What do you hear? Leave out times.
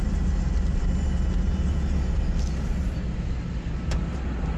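A car driving along a cracked paved road, heard from inside the cabin.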